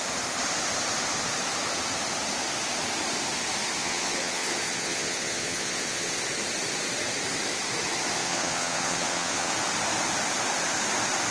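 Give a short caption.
Waterfall dropping down a rock face into a plunge pool: a steady, unbroken rush of falling water.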